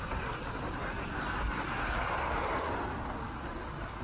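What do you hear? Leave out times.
Riding a bicycle along a paved cycle path: steady wind rumble on the microphone and tyre noise.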